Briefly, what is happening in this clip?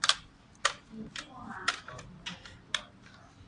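Plastic parts of a DPVR VR headset's housing clicking and knocking together as they are handled and fitted into place: an irregular run of sharp clicks and light taps, with soft rubbing of gloved hands on plastic between them.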